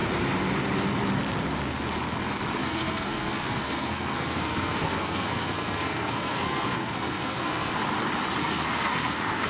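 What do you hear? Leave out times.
Heavy trucks driving past on a wet road, their engines running with a steady hum and their tyres hissing on the rain-soaked asphalt.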